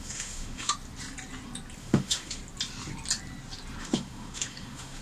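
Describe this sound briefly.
Metal spoon clinking and scraping in a ceramic soup bowl, with soft chewing of soup, as a run of small clicks and taps.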